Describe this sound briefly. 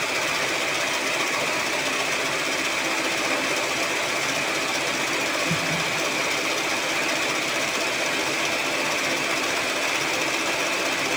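A few light clicks.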